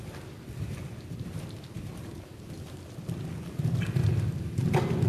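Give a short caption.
Horse cantering on the sand footing of an indoor riding arena.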